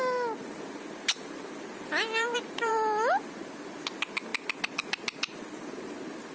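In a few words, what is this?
parakeet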